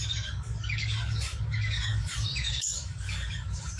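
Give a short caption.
Cockatiels squawking and chirping in a rapid series of short calls from a mating pair, over a steady low rumble.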